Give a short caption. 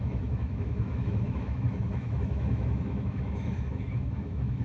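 A moving passenger train heard from inside the carriage: a steady rumble of wheels running on the track.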